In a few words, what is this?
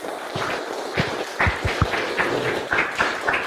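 applause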